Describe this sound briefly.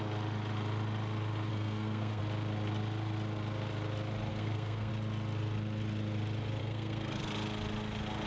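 Small gasoline lawn mower engine running steadily at a constant speed while the remote-controlled mower cuts grass.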